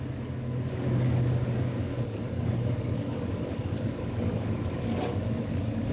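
A steady low engine-like hum running throughout, swelling slightly about one and a half seconds in, with a brief click right at the start.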